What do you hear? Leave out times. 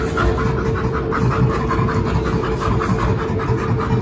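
Two chimpanzees play-panting: the breathy, rhythmic laughter of chimpanzees at play, with scuffling as they wrestle.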